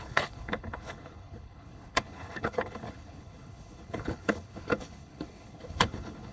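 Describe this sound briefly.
Plastic engine cover of a Lincoln Town Car being lined up and pressed into place by hand: scattered sharp clicks and knocks of the plastic at irregular intervals, over a low rumble.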